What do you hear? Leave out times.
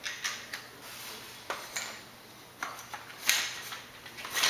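Aluminium tubes and tube connectors knocking and clinking as they are handled and fitted together into a trailer frame.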